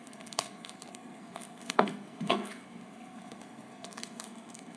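Stickers being taken out of plastic holders by hand: scattered rustles and crinkles of plastic and paper, with a few louder ones about half a second, two seconds and two and a half seconds in.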